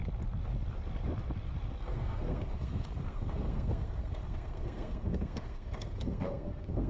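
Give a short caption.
Wind buffeting the microphone of a camera riding on an electric mountain bike, a steady low rumble.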